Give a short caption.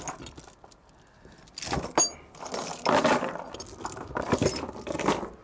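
Steel tie-down chains rattling and clanking against a wooden trailer deck in several bursts as they are pulled loose from a ratchet binder.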